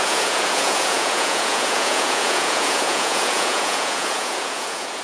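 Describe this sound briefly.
Mountain river white water and waterfall pouring over rocks: a loud, steady rush of water.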